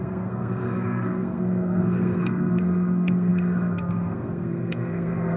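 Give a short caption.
Steady low hum of a vehicle running, heard inside the cab.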